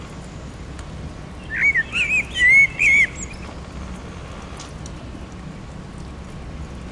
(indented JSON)
{
  "title": "Dartington, Devon, UK - soundcamp2015dartington blackbird on hall in rain",
  "date": "2015-05-02 18:32:00",
  "latitude": "50.45",
  "longitude": "-3.69",
  "altitude": "55",
  "timezone": "Europe/London"
}